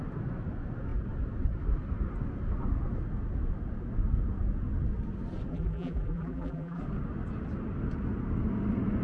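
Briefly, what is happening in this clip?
Steady rumble of road traffic crossing the bridge.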